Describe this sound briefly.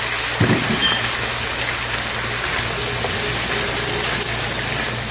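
Diced potatoes sizzling steadily as they fry in hot butter and chicken drippings in a nonstick wok.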